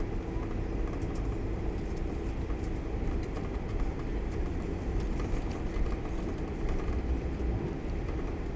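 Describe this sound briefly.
Cabin noise of an airliner rolling out on the runway just after touchdown, with its ground spoilers raised: a steady low rumble with a faint steady engine tone.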